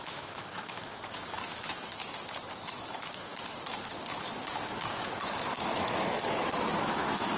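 Hooves of several horses clip-clopping on a paved road in a quick, uneven patter of sharp clicks. A rushing noise swells over the last couple of seconds.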